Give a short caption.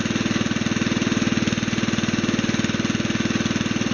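The 8 horsepower single-cylinder engine of a 1965 Wheel Horse 875 garden tractor running steadily.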